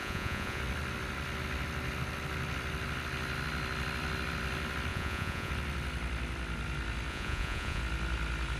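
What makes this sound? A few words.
paramotor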